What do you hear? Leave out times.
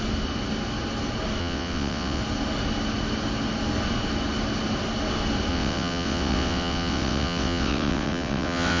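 Haas DS30SSY CNC lathe machining a 4340 steel bolt blank under flood coolant, likely threading.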